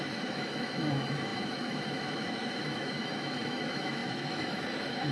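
MAPP gas hand torch burning with a steady hissing roar as its flame heats a copper tube joint to red for brazing.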